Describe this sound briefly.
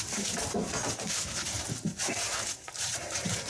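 Cable cutter of Knipex electrician's multi-pliers slowly crunching and creaking through a thick 5-core 10 mm² copper cable under heavy hand pressure, in irregular bites; the cut is hard going. Played back slightly sped up.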